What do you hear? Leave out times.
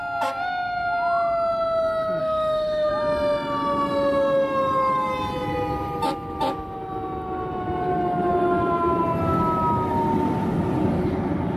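Fire apparatus sirens.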